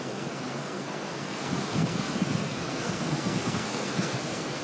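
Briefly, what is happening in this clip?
Strong, gusty wind from a tornadic thunderstorm rushing and buffeting a phone's microphone.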